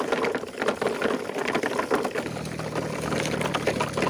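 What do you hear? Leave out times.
Vehicle horn honking. First comes a quick run of short low honks.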